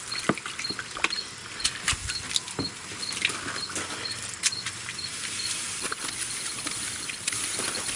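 Chicken thighs sizzling and crackling with many sharp pops on the grate of a charcoal-fired Pit Barrel Cooker as vinegar mop sauce is dabbed on and drips into the hot pit. The hiss grows a little louder about five seconds in.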